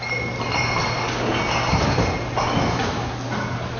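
Empty aluminium drink cans and glass bottles clinking and rattling together as they are handled and sorted, over a steady low hum.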